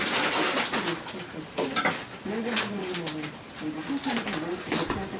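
A dove cooing in a run of low, hooting notes that rise and fall. There is a burst of rustling noise near the start and a few sharp clicks.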